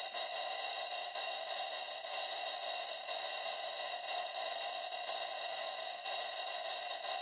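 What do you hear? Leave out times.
Two model steam engines running on compressed air, both exhausting through a brass chuff pot with its chuffing assembly fitted. It makes a very loud, steady, harsh hiss of rapid exhaust chuffs.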